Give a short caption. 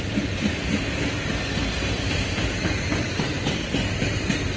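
Norfolk Southern freight train cars rolling past.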